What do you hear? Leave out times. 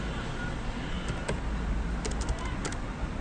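Computer keyboard keys being typed slowly: sparse, irregular single clicks over a steady low background hum.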